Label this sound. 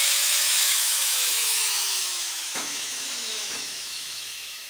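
angle grinder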